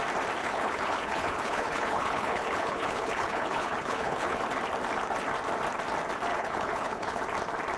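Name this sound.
applause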